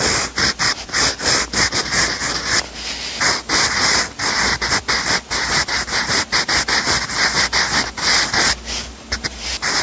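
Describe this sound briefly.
Wooden graphite pencil writing cursive on lined paper: the lead scratches across the paper in quick strokes, with short pauses between words.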